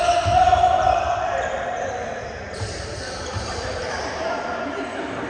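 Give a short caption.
Basketball bouncing on a hardwood gym floor during live play, with players calling out over it, all echoing in a large gym.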